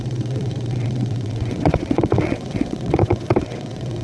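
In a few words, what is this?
toy model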